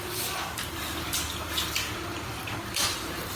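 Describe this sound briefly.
People eating noodles with forks: slurping, and forks clinking and scraping on ceramic plates.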